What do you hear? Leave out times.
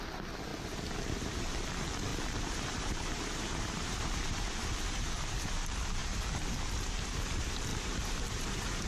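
Steady heavy rain falling, with scattered sharp drop hits.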